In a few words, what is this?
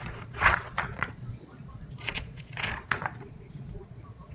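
book pages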